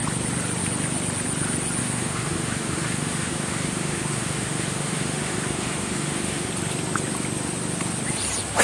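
Baitcasting reel being cranked in a steady low whirr as a lure is retrieved. The whirr stops near the end and is followed by a single sharp click.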